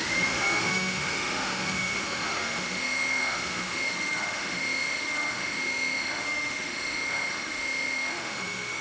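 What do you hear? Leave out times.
A steady rushing of air from a shop vacuum hooked to a spindle sander.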